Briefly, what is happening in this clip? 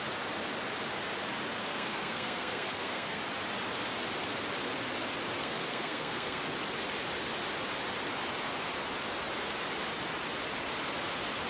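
Steady, even rush of a tall waterfall, more than fifty metres high, pouring down a rocky cascade in several tiers.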